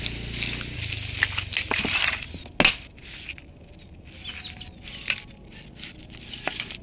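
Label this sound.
rooster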